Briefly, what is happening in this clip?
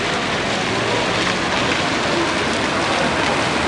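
Steady rushing and splashing of water from a large stone fountain.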